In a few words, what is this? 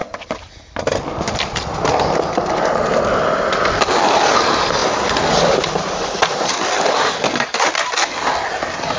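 skateboard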